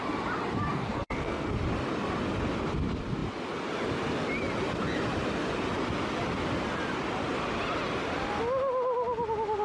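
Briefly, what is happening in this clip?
Small waves breaking and washing up the sandy shore, a steady rush of surf.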